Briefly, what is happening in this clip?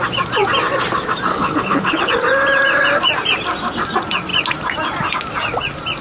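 Chickens clucking and calling.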